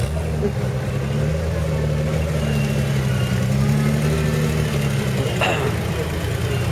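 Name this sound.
buggy engine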